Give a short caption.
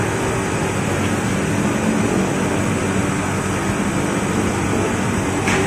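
Outdoor air-conditioner condenser units running: a steady hum from the compressors with fan noise.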